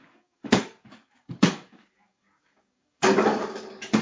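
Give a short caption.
Mini basketball repeatedly bouncing and banging against an over-the-door mini hoop and the door.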